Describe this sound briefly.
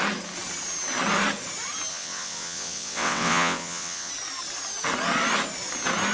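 Electric drill boring hole after hole in a sheet-metal amplifier case panel.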